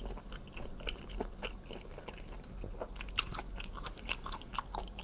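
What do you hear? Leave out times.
Close-up eating sounds of a person biting and chewing braised cat's eye snail meat taken from the shells, with many short sharp clicks and smacks scattered throughout.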